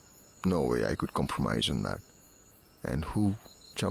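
A man speaking in two short phrases separated by pauses, with a faint, steady high-pitched tone in the background.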